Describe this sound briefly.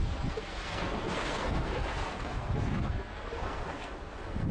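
River water rushing and splashing over a rocky riffle around a moving kayak.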